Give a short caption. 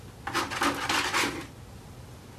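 A paintbrush worked in a cup of thick acrylic paint.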